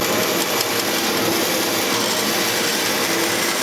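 Bandsaw running, its blade cutting through a cocobolo knife scale: a steady, even whir.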